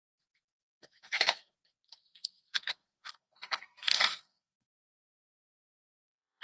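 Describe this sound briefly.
Packaging being opened and handled by hand: a few short bursts of crinkling and tearing with sharp clicks, separated by silence.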